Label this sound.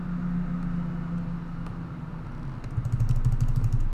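computer keyboard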